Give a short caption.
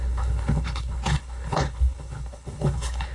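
Small plastic toy-playset pieces being handled and pressed into slots, giving faint scattered clicks and rattles.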